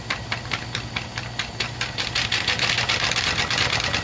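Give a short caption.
Stuart Williamson model steam engine chugging away quietly on live steam, a faint, even run of ticking beats.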